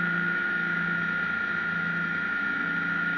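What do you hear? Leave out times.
BMW R1150GS boxer-twin engine running loudly and steadily while the motorcycle is ridden, with a constant high whine over the engine note.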